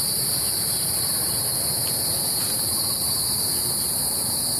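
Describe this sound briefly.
Steady, high-pitched chorus of singing insects, running without a break.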